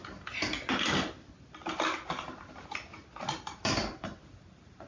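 Small plastic toy blocks clattering and knocking together as they are scooped by hand out of a balance scale's hanging bowl, in a handful of separate rattles with short pauses between.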